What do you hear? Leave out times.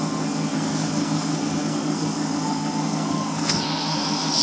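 Automatic car wash heard from inside the car: a steady hiss of water spray and wash machinery.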